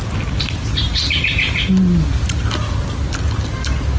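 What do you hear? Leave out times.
Crunching and chewing of crispy deep-fried chicken feet, with scattered sharp crackling clicks.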